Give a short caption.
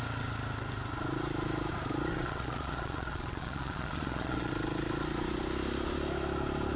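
KTM 500 dirt bike's single-cylinder four-stroke engine pulling along a rough trail.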